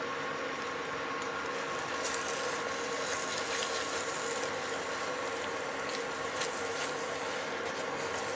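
Thick pav bhaji cooking in butter and oil in a nonstick pan, with a silicone spatula stirring and scraping through it in quick strokes from about two seconds in. A steady hum runs underneath.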